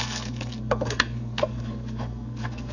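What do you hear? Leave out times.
Wet mustard greens rustling and crinkling as hands move and press them in a plastic basin, in irregular spurts.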